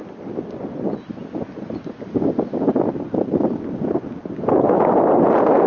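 Wind buffeting the camera microphone, gusting unevenly at first, then a steady, louder rush of wind noise from about four and a half seconds in.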